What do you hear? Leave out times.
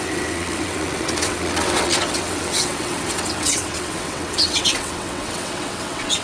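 Yanmar YH850 combine harvester's diesel engine running steadily as the machine works through a rice field.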